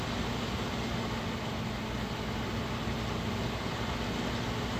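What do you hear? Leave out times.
Cooling fans and liquid-cooler pump of a running gaming PC, heard from inside the open case: a steady rush of air with a constant low hum.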